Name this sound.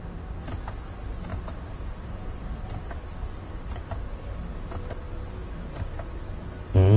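computer clicks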